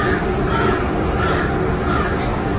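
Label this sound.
crow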